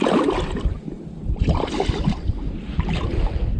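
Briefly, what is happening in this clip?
Wind buffeting the microphone in uneven gusts.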